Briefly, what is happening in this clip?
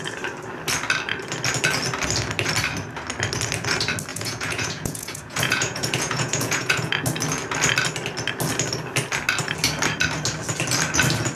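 Many glass marbles rolling and clattering down a wooden marble run, clicking on the wooden spiral and plank tracks and against each other.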